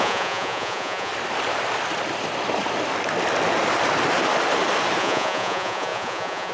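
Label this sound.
ocean waves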